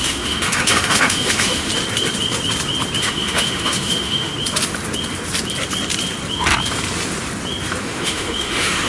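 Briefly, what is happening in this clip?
Outdoor forest ambience: a high, steady, rapidly pulsing call that breaks off a few times.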